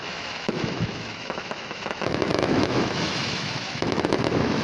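Fireworks display going off: a dense run of crackles and pops from bursting shells, getting louder about two seconds in and staying loud.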